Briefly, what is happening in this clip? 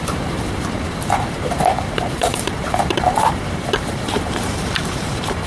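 A dog crunching walnuts in its jaws.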